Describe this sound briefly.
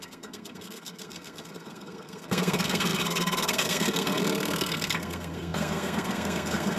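Baumalight 1P24 PTO stump grinder's cutting wheel chewing into a wood stump, with the John Deere compact tractor's engine running under load.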